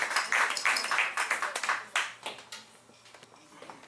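Small audience clapping, dense at first, then thinning and dying away about two and a half seconds in, leaving only a few scattered claps.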